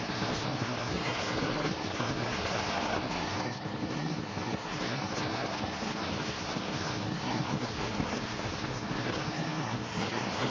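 Small waves breaking and washing up the beach, with wind buffeting the microphone, making a steady rushing noise with no clear pitch.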